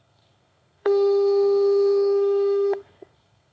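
Telephone call tone: one steady low beep lasting about two seconds, starting about half a second in and cutting off sharply.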